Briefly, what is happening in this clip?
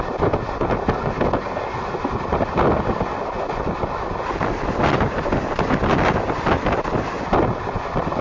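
Wind buffeting the microphone at the window of a moving train, in loud irregular gusts over the train's steady running noise.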